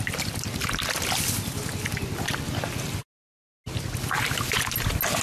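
Hands sloshing and splashing in shallow muddy water, with many short sharp splashes, as they feel through the mud for fish. The sound cuts to dead silence twice, a little past the middle and again near the end.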